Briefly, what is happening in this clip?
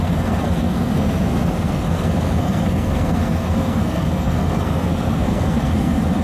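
Kubota DC-105X combine harvester running steadily at work: a deep, even diesel engine hum under a dense mechanical din.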